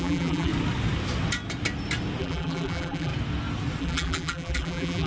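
Metal spatula clinking and scraping on a large flat iron griddle as kabab patties are lifted onto buns, in clusters of sharp clicks about one and a half seconds in and again around four seconds. Under it runs a steady background of street traffic and voices.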